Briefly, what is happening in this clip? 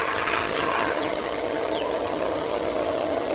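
Steady high-pitched chirring of insects over the running of a diesel train.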